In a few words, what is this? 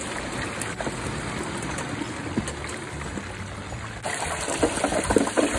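frying oil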